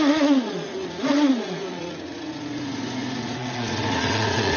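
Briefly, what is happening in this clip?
Modded RCMK two-stroke gas engine of an RC speed boat, run on the stand.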